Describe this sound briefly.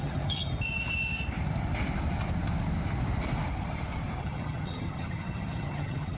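Motorcycles riding past in a rally, their engines a steady low rumble.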